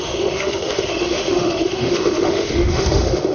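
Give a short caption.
Milk squirting by hand from a ewe's teat into a metal pail and hissing into the froth.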